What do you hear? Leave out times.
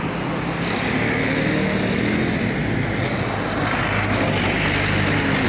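Road vehicle noise heard from a moving car.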